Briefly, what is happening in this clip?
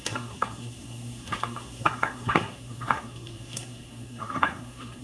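Plastic bottle of cooking oil held upside down and poured into a glass jar.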